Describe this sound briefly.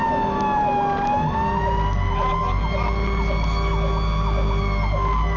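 Fire apparatus siren wailing, heard from inside the cab over the truck's engine drone.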